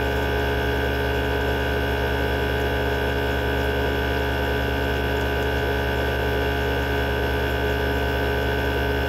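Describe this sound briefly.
Mini benchtop centrifuge running at a steady speed, its motor giving a constant hum and whine made of several steady tones, while it spins small tubes of cow blood to separate the blood's components.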